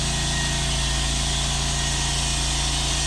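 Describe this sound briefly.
The engine of a portable band sawmill running steadily.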